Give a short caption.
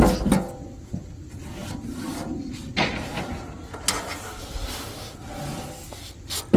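Scattered knocks and scraping, like objects being handled and set down.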